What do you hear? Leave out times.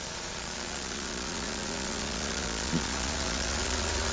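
Steady electrical mains hum with hiss from the microphone and sound system, slowly getting louder.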